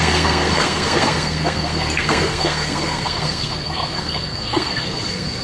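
Pool water splashing and lapping softly from a swimmer's strokes, with a thin steady high-pitched tone in the background.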